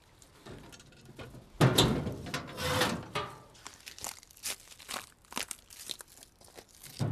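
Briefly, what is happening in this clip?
Scattered clattering knocks of metal parts being handled.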